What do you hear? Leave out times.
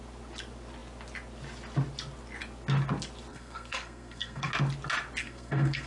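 Chopsticks clicking and scraping against a nonstick frying pan as jajang rabokki noodles and rice cakes are picked up, with chewing sounds in between. The clicks come irregularly throughout.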